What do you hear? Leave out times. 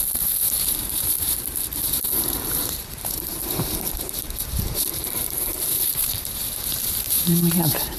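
Rustling handling noise with light clicks and ticks from a handheld camera being carried through the rooms.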